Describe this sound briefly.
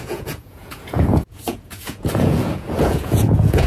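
Tarot cards being handled and shuffled: irregular rustling with a few soft knocks.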